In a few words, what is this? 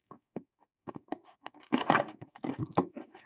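card packaging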